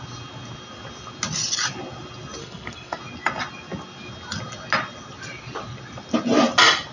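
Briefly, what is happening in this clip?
Steel ladle stirring a thick cream stew in a stainless steel pan.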